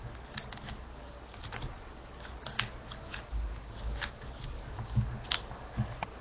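A sheet of paper being folded and creased by hand on a wooden tabletop: scattered soft crackles and rustles as the fold is pressed down, with a broader rustle near the end.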